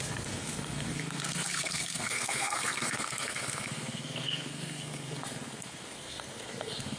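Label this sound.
water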